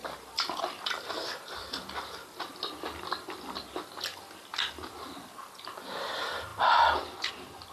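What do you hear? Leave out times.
Close-miked chewing and lip-smacking of chewy spicy intestines with rice, eaten by hand: many irregular wet clicks and smacks.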